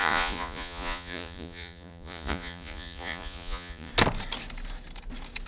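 Clattering and rattling at a door as its handle and lock are worked in a hurry, with one loud thump about four seconds in.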